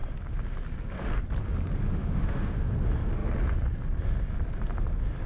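Steady wind rush on a helmet-mounted microphone, mixed with the low rumble of mountainboard tyres rolling fast over a gravel track.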